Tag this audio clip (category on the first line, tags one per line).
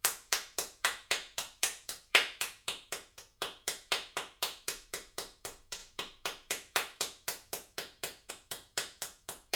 Sound effects > Human sounds and actions
indoor
XY
Solo-crowd
Tascam
FR-AV2
Applauding
Rode
NT5
Applause
AV2
individual
solo
clap